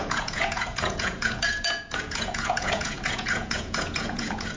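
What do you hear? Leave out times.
A fork beating eggs and heavy cream in a glass bowl, clicking rapidly and steadily against the glass, with a few short pauses.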